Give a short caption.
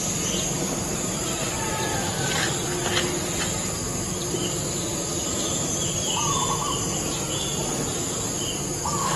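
Steady high-pitched drone of forest insects.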